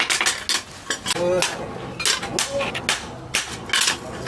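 Hand hammer striking a red-hot leaf-spring steel billhook blade on a steel post anvil, forging the blade. The blows are sharp and irregular, about two to three a second, with a quick cluster near the start.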